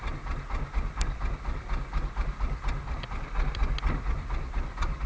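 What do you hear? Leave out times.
Fishing boat's inboard engine running steadily, with a fast, even pulse.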